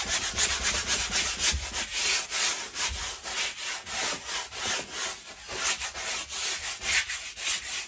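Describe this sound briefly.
Wide flat bristle brush scrubbing oil paint onto a stretched canvas in rapid back-and-forth strokes.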